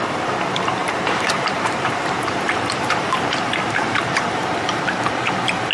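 A spoon clinking lightly and quickly against ceramic bowls, a few irregular clicks a second, as pig's blood and broth are stirred together for tiết canh.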